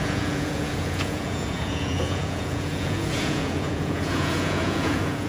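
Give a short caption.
Steady factory machinery noise from a meat-processing line: the hum and rumble of motor-driven modular plastic conveyor belts, with a few light clicks scattered through it.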